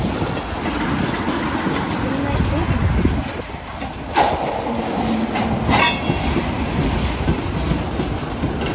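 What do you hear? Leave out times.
Freight train of tank cars and centerbeam lumber cars rolling past at close range.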